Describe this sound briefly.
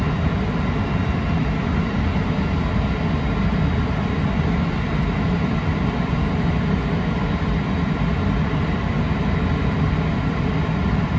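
Cessna Citation XLS twin turbofan jet engines heard inside the cabin at taxi power: a steady low rumble with several high steady whining tones.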